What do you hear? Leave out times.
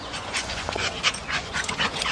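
Dogs play-wrestling at close quarters.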